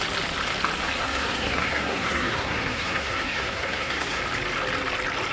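Deep-frying oil in a wok sizzling steadily, a continuous even hiss, just after a batch of marinated chicken pieces has been fried half-done.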